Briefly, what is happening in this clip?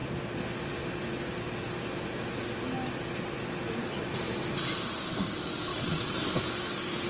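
Cabin noise inside a LiAZ 6213.21 articulated diesel city bus.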